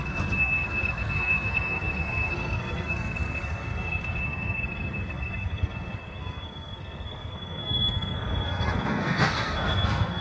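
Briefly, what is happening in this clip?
Freight train tank cars rolling past with a steady high-pitched wheel squeal over the low rumble of the wheels on the rails.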